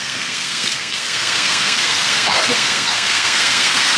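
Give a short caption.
Twigs and leaves snapping and rustling underfoot in forest undergrowth, in scattered cracks.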